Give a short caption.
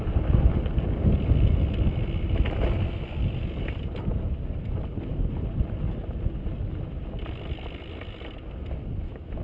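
Mountain bike coasting down dry dirt singletrack: the rear hub's freewheel ratchet clicks in spells over the rattle of the bike and the rumble of the tyres on dirt.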